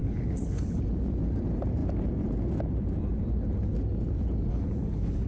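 Loud, steady low rumble inside the cabin of an Airbus A320-family jet during its landing rollout just after touchdown, with the ground spoilers raised: tyre, landing-gear and engine noise as the aircraft slows on the runway. A few light knocks and a brief hiss about half a second in.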